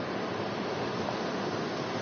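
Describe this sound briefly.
Ocean surf breaking and washing up onto a sandy beach.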